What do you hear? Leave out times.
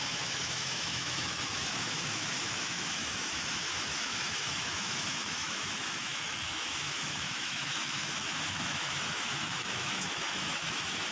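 Steady hiss of wet-road traffic: cars and vans passing with tyres swishing on the rain-soaked asphalt, with a few swells as vehicles go by, over falling rain.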